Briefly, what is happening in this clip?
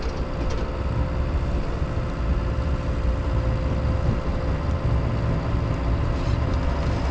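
John Deere 650K crawler dozer's diesel engine running steadily under load.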